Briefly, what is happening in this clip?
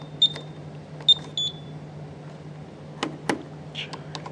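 Key-press beeps from a Honeywell/Ademco Vista alarm keypad: short, high single beeps in irregular clusters as code digits are entered, ending in a quick run of beeps.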